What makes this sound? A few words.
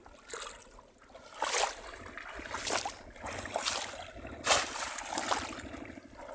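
wading water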